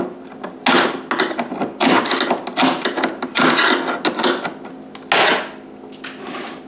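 Flat-blade screwdriver prying at the plastic retaining clips on a Jeep Wrangler TJ's plastic console subwoofer housing: irregular scrapes and sharp clicks as the clips are forced off, which breaks them.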